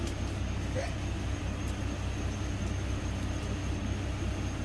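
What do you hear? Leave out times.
Steady low rumble of a Kenworth T680 semi truck's diesel engine idling, heard inside the cab.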